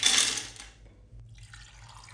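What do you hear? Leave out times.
Liquid splashing and pouring: about four loud splashes.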